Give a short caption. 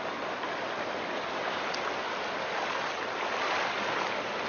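Ocean surf.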